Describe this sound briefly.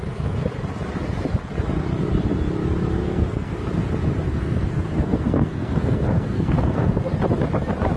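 Wind buffeting the microphone of a camera moving along a road, over the steady running of motorcycle and traffic engines.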